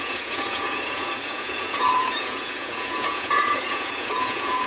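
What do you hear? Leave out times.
Water boiling.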